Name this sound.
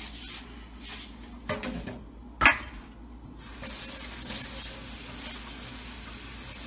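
water tap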